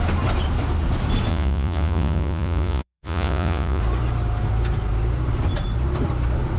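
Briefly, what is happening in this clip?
Bus engine running under load on a rough dirt road, heard from inside the bus as a steady low drone with scattered knocks and rattles from the body.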